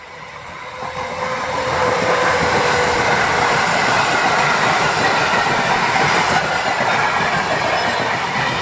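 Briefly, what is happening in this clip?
Passenger train hauled by an electric locomotive passing close by at speed.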